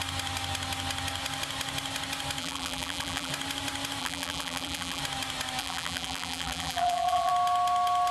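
Battery-powered toy Christmas locomotive (Echo 'The Classic Rail') running under load on the bench: its motor and chuff mechanism make a fast, even rattle with a faint steady hum. About seven seconds in, its built-in whistle blows a steady two-note tone for about two seconds.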